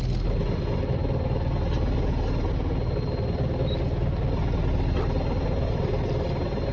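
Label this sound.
engine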